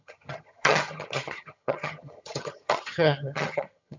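Foil hockey card pack wrappers being torn open and crinkled by hand, in irregular rustling bursts. A brief voice-like sound comes about three seconds in.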